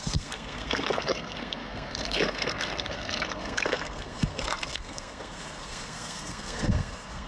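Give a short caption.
A keepnet full of roach being tipped into the river: a run of sharp, irregular splashes as the fish slap into the shallow water, with water sloshing and dripping from the mesh.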